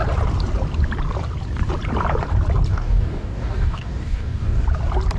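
Water lapping and splashing against a kayak hull, over a fluctuating low rumble of wind on the microphone, with a few faint knocks.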